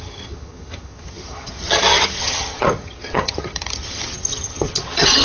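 Metal kadhai full of roasted gram-flour mixture lifted off the stove and set down on a tiled floor: two sharp metal knocks about half a second apart, with cloth rustling and light scrapes around them.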